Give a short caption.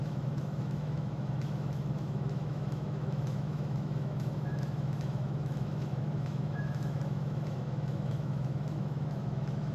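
A machine running steadily, a low unchanging drone that does not rise or fall, with a haze of noise above it.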